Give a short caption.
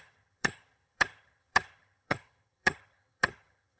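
A hatchet striking the top of a wooden stake again and again, driving it into the ground.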